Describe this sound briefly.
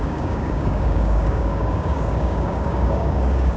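City street background noise: a steady low rumble of traffic and wind buffeting the phone's microphone, with a faint steady tone underneath.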